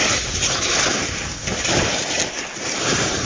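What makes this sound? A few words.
skis on snow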